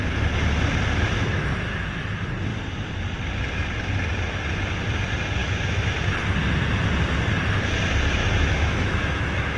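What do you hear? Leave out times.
Polini two-stroke paramotor engine running steadily in flight. It gets louder.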